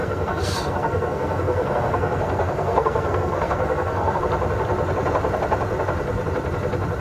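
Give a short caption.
Steady low rumble of a passenger train running, heard from inside a car.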